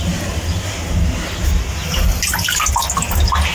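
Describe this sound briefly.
Small splashes and drips of pond water as a hand scoops in the water and water runs off a cupped palm, in short irregular drops.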